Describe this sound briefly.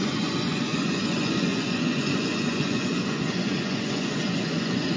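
Gas brazing torch flame hissing steadily while heating a copper pipe joint on a refrigerator compressor.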